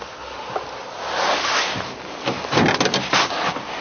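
VAZ 1116 Oka driver's door being opened from inside: a brief rustle, then a quick cluster of sharp clicks and knocks near the end as the interior handle is pulled and the latch releases.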